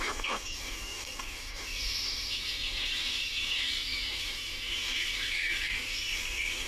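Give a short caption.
Dawn-chorus-like singing of forest songbirds, a continuous high-pitched chorus with rapid trills. It is broken by a few scattered short clicks or snaps.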